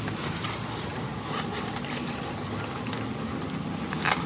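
Light clicks of the plastic valve cover and its bolts being handled on the engine head, with one sharper click about four seconds in, over a steady hum of distant traffic.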